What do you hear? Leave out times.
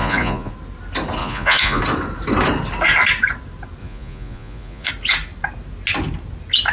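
Pet budgerigars warbling and chattering in spurts, with sharp clicks between them from a beak tapping on a toy mini laptop's plastic keys and mirror screen.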